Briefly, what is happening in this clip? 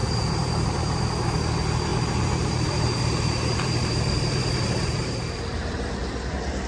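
An engine running close by.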